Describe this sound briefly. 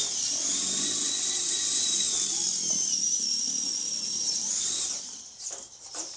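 VEX robot's electric drive motors and gearboxes whining as its six-wheel drivetrain, two omni wheels and four grip wheels, drives across a hardwood floor, the high pitch rising and falling with speed.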